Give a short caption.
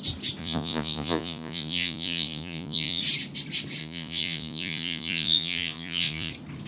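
A flock of budgerigars chattering continuously, a dense stream of rapid high chirps and warbles.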